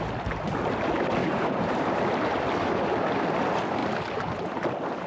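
Water lapping and splashing, a steady noisy wash that fades out at the end.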